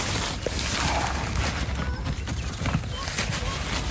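Handling noise from pitching a nylon tent: fabric rustling and light knocks as the tip of a trekking pole is nestled into the tent's corner eyelet, over a steady low rumble.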